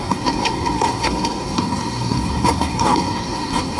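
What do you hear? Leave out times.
Tennis ball struck back and forth in a rally: sharp pops of the racket on the ball.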